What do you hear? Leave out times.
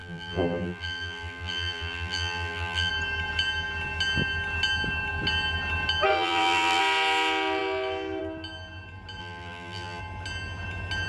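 EMD SD40-2W diesel-electric locomotive running at low speed, a steady low engine rumble broken by sharp metallic clanks.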